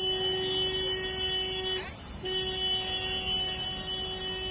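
A horn sounding one steady note in two long blasts, broken by a short gap about two seconds in, over the noise of road traffic.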